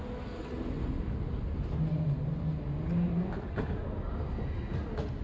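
Steady low rumble of an underground rail station, with a train running on the tracks below. A short wavering hum comes in about one and a half seconds in.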